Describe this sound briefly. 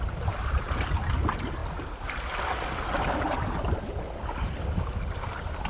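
Wind buffeting the microphone and choppy sea water splashing against the hull of a speedboat.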